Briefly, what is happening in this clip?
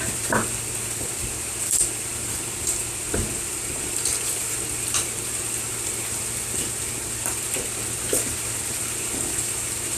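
Chicken, potatoes and carrots in spice paste sizzling with a steady hiss in a metal pot on a gas stove, while a utensil stirs them and knocks against the pot in scattered short clicks.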